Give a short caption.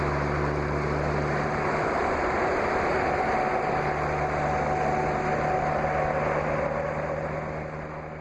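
Steady highway driving noise.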